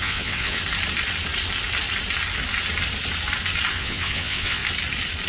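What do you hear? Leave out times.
Steady hiss of rain falling, with water running off the edge of a barrel tile roof.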